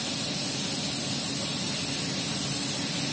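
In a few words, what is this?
diesel locomotive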